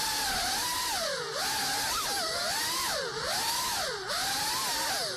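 GEPRC Cinelog 35 cinewhoop's brushless motors and ducted propellers whining, the pitch rising and falling with the throttle. It dips sharply about four times in the second half as the throttle is chopped and punched again.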